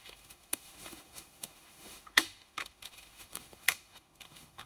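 Dry pine sticks snapping and cracking as they are gathered, in a series of irregular sharp cracks, the loudest about two and a half seconds in.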